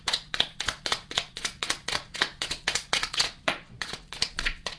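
A deck of tarot cards being shuffled by hand, a quick run of card slaps, about five or six a second.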